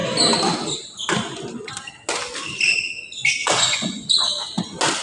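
Badminton rally: a shuttlecock struck back and forth by rackets, four sharp hits roughly a second apart. Between the hits come short high squeaks of court shoes on the floor, with some echo of the hall.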